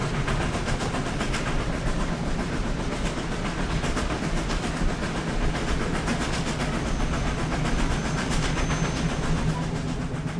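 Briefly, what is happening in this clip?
Reading & Northern #425 steam locomotive working its train.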